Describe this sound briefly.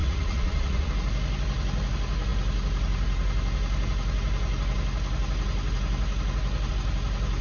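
Tow truck engine idling steadily, a deep even rumble with no revving.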